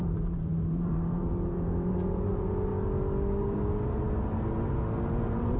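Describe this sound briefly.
Ferrari Roma's twin-turbo V8 heard from inside the cabin, driven hard: the engine note climbs in pitch under acceleration and drops back sharply several times, with steady stretches between.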